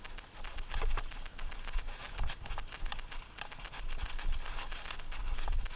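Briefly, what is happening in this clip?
Mountain bike ridden over a gravel dirt trail, heard from a handlebar-mounted camera: tyres crunching on gravel with frequent irregular rattles and knocks from the bike over bumps, over a low rumble of wind on the microphone.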